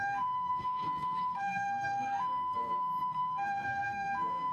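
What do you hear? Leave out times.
Two-tone hi-lo siren alternating steadily between two pitches throughout, with voices of a crowd walking along underneath.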